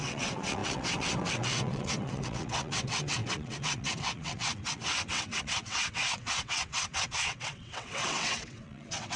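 Sandpaper rubbed briskly back and forth over the lining of a rear drum-brake shoe, about four scraping strokes a second, with a couple of short pauses near the end. It is scouring the carbon glaze off the lining so the brake grips properly.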